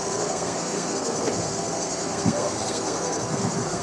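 A steady, dense chorus of insects shrilling high-pitched with a fast pulsing texture, over a low rumble.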